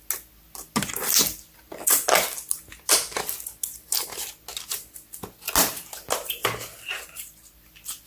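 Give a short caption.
Sticky slime being kneaded, squeezed and stretched by hand, giving irregular wet clicks, pops and crackles, some in quick clusters, with quieter stretches between.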